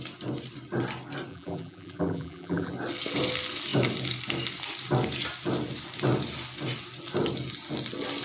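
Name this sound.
frying potatoes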